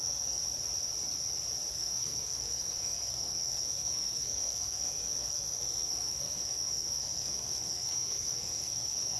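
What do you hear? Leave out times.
Steady high-pitched chorus of night insects singing without a break.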